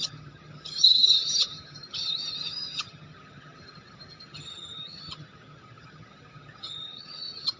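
Five high, wavering whistled calls a second or two apart, the second the loudest, used to recall a brahminy kite to the glove.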